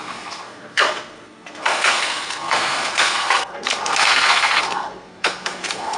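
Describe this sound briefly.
Flat knitting machine carriage sliding back and forth across the needle bed.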